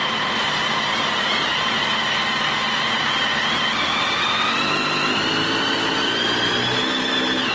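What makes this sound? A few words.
motorcycle engine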